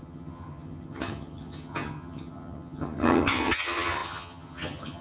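Water splashing in a plastic basin as a baby macaque paddles and scrambles out over the rim, with knocks against the basin and the loudest burst of splashing about three seconds in.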